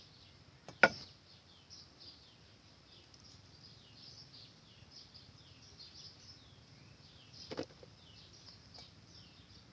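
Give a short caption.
Small birds chirping continuously in the background, faint and dense.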